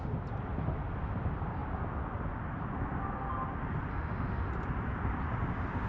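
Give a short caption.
Steady outdoor lake ambience, a low rumble of wind and water on the microphone.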